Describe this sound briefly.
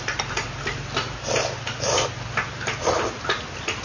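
Eating sounds.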